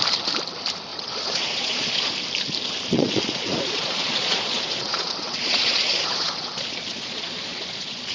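Sea water sloshing and lapping against a boat, a steady wash of noise with wind on the microphone. A brief low sound breaks through about three seconds in.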